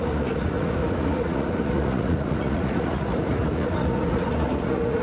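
Interior running noise of a Hiroshima Astram Line rubber-tyred guideway transit car on its elevated track: a steady rumble with a faint humming tone in it, joined by a higher tone about three and a half seconds in.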